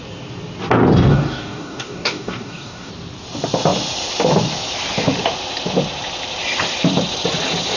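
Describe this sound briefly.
Footsteps and knocks on a wooden plank deck.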